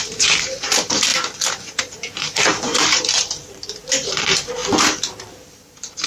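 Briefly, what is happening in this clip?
Pages of a spiral-bound picture book being turned one after another: repeated paper swishes and rustles.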